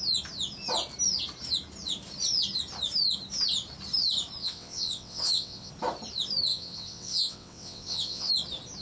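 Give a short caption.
Chicks peeping.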